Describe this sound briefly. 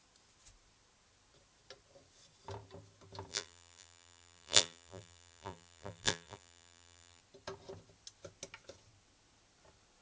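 Light clicks and knocks of hard model car parts being handled and fitted together, in several short clusters.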